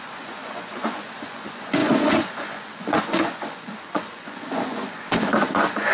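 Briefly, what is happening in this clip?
Sharp knocks and clacks at irregular intervals, several in quick pairs, over a steady hiss.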